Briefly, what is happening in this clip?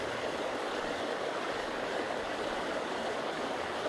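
River water rushing steadily over rocks and shallow rapids, an even, unbroken stream sound.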